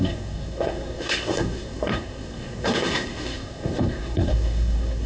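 Light handling noises of a plastic graded-card slab and card boxes on a table: a few soft taps and clicks, with a brief rustle about two and a half seconds in.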